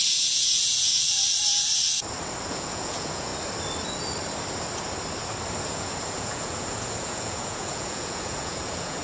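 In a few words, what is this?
insects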